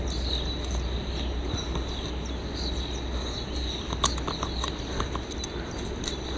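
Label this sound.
pliers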